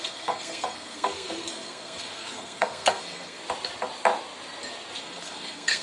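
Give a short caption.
Small wire whisk stirring flour into a thick cake batter in a glass bowl, its wires clicking and tapping faintly and irregularly against the glass.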